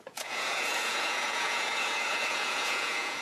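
Heat gun blowing steadily, drying the fresh airbrushed paint on a lipless crankbait. It starts with a click a little under half a second in and trails off near the end.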